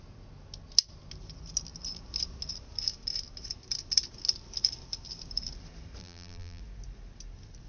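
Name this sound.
tube cutter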